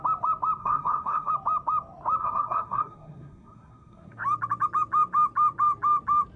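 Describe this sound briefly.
Zebra dove (perkutut) calling.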